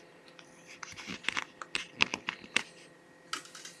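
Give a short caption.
Paper towel rustling and crinkling as it is handled on a table.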